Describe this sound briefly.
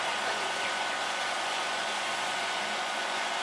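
2002 Ford F350's 7.3 Powerstroke turbo-diesel V8 idling steadily, with a thin steady whine over it.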